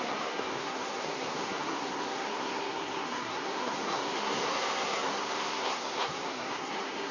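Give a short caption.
Sea waves breaking in foam and washing up the beach.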